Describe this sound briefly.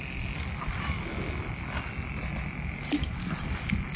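Plastic pouch of mysid shrimp bait being squeezed, with a wet squelching sound.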